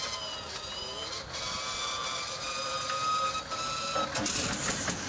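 Pratt & Whitney R-1830 Twin Wasp radial engine of a B-24 Liberator being cranked over by its starter, a whining tone that sags and then rises as the propeller turns slowly. About four seconds in, the engine fires and catches with a ragged, irregular run of loud pops and bangs as it starts.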